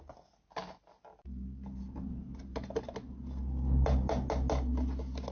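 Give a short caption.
Hard plastic toy-house pieces being handled: a string of separate clicks, taps and snaps as parts are fitted and the hinged walls and roof are moved.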